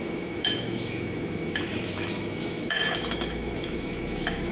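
A few light clinks of a hand knocking against a glass bowl while banana is broken into milk by hand, the loudest about two and a half seconds in.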